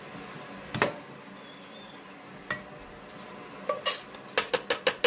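Plastic strainer of rinsed red lentils knocked against the rim of a metal saucepan to empty it: a few single knocks, then a quick run of about seven taps near the end as the lentils drop into the pot.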